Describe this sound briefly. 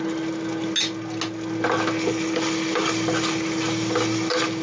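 A steel spoon stirring and scraping chicken pepper curry in a stainless-steel pan, with irregular clinks against the metal over a faint sizzle. A steady hum runs underneath.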